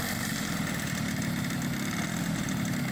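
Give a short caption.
The model aircraft's MVVS 152NP engine running steadily at idle, its propeller turning.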